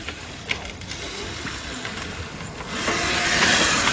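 Razor electric kids' dirt bike, faint at first, then passing close from about two and a half seconds in: a louder rushing hiss of its motor and tyres running through grass.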